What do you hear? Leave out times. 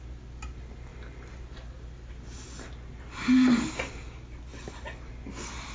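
A child eating at a table.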